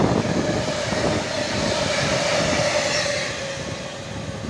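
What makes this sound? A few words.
freight train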